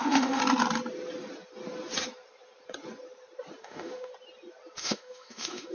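Handling noise and a few short, sharp knocks as a phone camera is moved and repositioned by hand.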